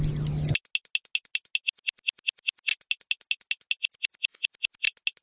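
Fast, even ticking of a mechanical wristwatch, about eight sharp ticks a second with silence between them. A low hum underneath stops about a second in, when the ticks turn loud and clear.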